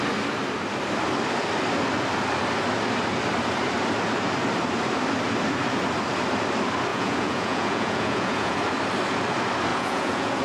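Freight train of hopper wagons rolling past close by: a steady, loud noise of wheels on the rails. Near the end a whine that slowly falls in pitch joins in.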